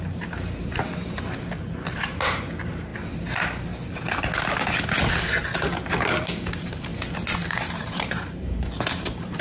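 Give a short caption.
A Pokémon trading-card pack being opened and its cards handled and set down: rustling and crinkling of the wrapper, with scattered sharp clicks and taps.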